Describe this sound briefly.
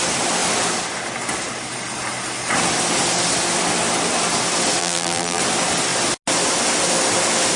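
Veer Advance-812 TMT wire straightening and cutting machine running with a steady mechanical hum and noise.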